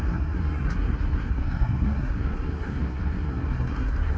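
Steady cabin noise of a Boeing 787-8 on the ground after landing: a deep, even rumble of engines and wheels heard from inside the cabin.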